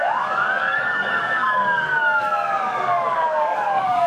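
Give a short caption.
Several police motorcycle sirens sounding together and overlapping.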